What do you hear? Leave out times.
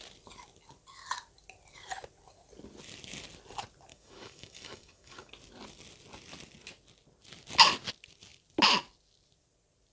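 A person biting and chewing pieces of raw Korean pear close to the microphone, with repeated crisp, juicy crunches.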